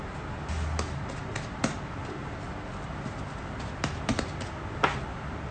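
Light clicks and taps of hands and baking tools on a kitchen countertop: a cluster of sharp ticks about half a second in, and another about four seconds in, the last one the loudest.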